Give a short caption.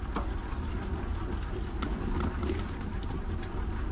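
Bicycle riding along a path: a steady wind rumble on the microphone and rolling noise.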